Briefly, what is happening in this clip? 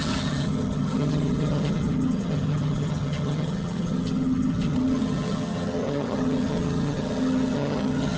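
The turbocharged Honda Civic's D16 four-cylinder engine, just fitted with a budget eBay turbo kit, runs with its revs rising and falling repeatedly.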